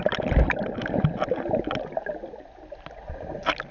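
Sea water churning around a submerged camera: muffled underwater gurgling and bubbling with many small clicks, loudest in the first two seconds and quieter after.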